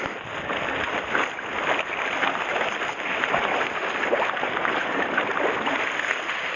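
Shallow stream water rushing and splashing close by, with sloshing and rustling as a dip net and a gloved hand are worked through the grass at the bank's edge.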